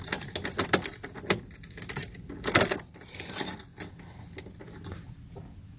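A bunch of keys jangling at the ignition: a dense run of clinks for about four seconds, then a few fainter ones. No engine is running.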